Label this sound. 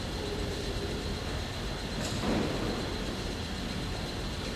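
voice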